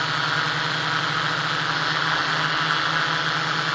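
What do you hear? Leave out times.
Motor and propeller of an FPV model aircraft in cruising flight, picked up by the onboard camera.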